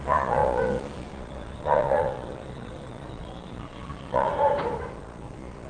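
A dog barking three times, about two seconds apart, each bark short and somewhat distant over quiet room tone.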